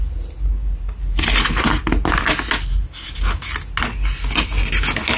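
Paper pages of a picture book rustling and crackling as fingers pinch, separate and turn a page. The sound is a run of short, sharp crackles starting about one and a half seconds in.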